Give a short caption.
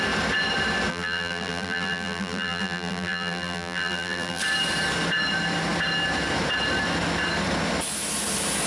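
Amtrak GE Genesis diesel-electric locomotives passing close by: the diesel engines run steadily while the wheels click over the rail joints at a steady, even rhythm.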